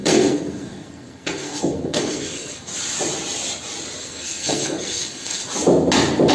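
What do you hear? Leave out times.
Chalk writing on a blackboard: scratchy strokes of chalk across the board, with a few sharp taps as the chalk strikes it.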